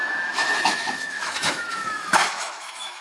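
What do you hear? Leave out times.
A siren wailing: the pitch glides down, jumps up and holds.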